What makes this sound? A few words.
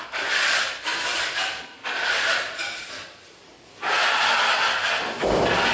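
trowel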